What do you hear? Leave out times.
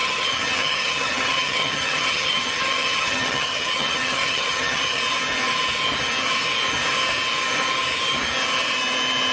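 Electric hand mixer running steadily at one speed, a constant motor whine, its beaters churning through thick sweet potato pie batter.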